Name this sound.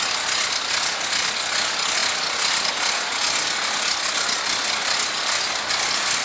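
aircraft engine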